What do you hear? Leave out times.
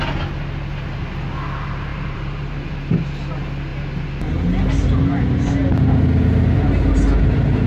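Dennis E40D double-decker bus heard from the upper deck, its engine and drivetrain running while under way. Its whine glides up and down in pitch as the bus changes speed.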